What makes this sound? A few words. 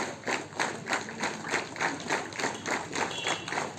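clapping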